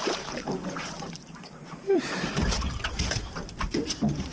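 Small striped bass being lifted out of the water into a boat: a splashing haze at first, then a sharp knock about two seconds in with a second of rumbling and several clicks as the fish comes aboard.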